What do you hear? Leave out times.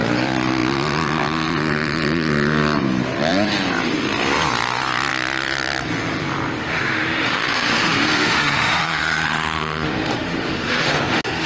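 Motocross bikes racing on a dirt track, their engines revving up and down again and again as the riders accelerate, shift and back off through the turns and jumps, several bikes heard at once as they pass.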